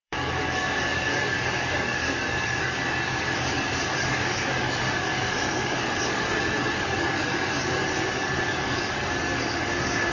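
Steady rumble and hum of commercial laundromat washers and dryers running, with a faint high steady tone over it.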